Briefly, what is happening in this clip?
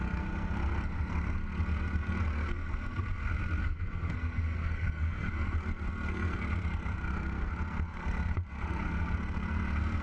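Go-kart engine running hard at racing speed, heard close up from on board, its pitch rising and falling as the kart accelerates out of corners and eases into them, with a few brief dips in loudness.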